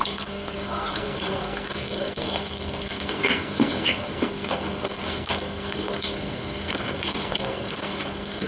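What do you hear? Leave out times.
Close-miked chewing of a thin-crust Nutella dessert pizza with strawberries and marshmallow: irregular small wet clicks and mouth smacks.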